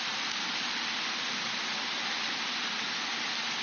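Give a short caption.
Heavy tropical-storm rain pouring steadily: a dense, even hiss that holds at one level, with a few faint ticks of drops.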